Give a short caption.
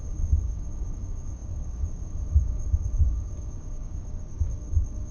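Night insects trilling steadily at a high pitch, over an uneven low rumble.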